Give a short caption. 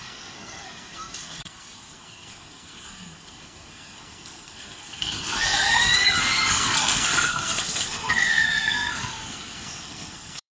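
Old wooden scenic-railway roller coaster train rumbling along its track.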